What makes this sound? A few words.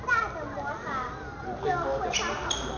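table tennis ball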